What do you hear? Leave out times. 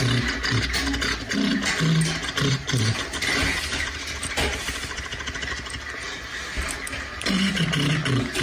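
A man's low wordless voice in short hums and drawn-out tones, with clicks and rustles from small plastic toy car parts and a paper leaflet being handled.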